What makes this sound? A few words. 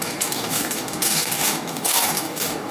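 foil wrapper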